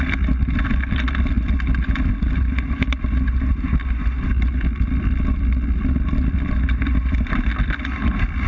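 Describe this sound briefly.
Mountain bike riding down a rough forest dirt trail, heard through the bike-mounted camera's microphone: a steady rumble of wind and tyres on the ground, with many small rattles and knocks from the bumps.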